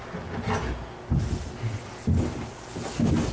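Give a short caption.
A hand wax scraper is drawn along a ski's base and edges to clear off warm base-prep wax. It starts with light rubbing and small clicks.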